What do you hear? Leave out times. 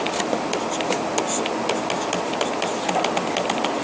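A stylus tapping and scratching on a tablet's writing surface as handwriting is drawn.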